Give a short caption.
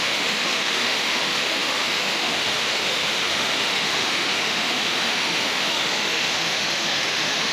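Heavy downpour.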